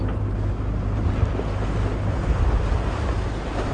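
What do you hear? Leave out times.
Wind buffeting the microphone over the steady rush of sea water along a sailing yacht's hull as it sails through chop.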